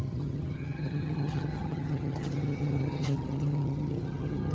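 A steady low rumble, with a few short thuds of a rubber ball being kicked and stopped with the inside of the foot, the first right at the start.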